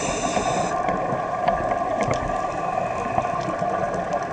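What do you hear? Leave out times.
Scuba diver breathing through a regulator underwater.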